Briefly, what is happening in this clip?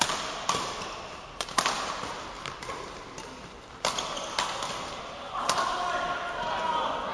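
Badminton rally: rackets striking the shuttlecock in a string of sharp cracks at irregular intervals, with brief squeaks of court shoes between shots.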